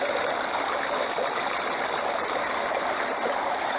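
Water running steadily down a gold sluice box, over its riffle mats, and pouring off the end into a bucket.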